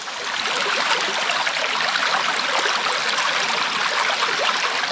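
A small rocky stream running over stones through a shallow riffle: a steady rush and babble of moving water.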